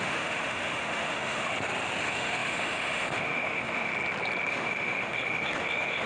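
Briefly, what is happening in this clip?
A chorus of frogs calling steadily over the rush of flowing floodwater.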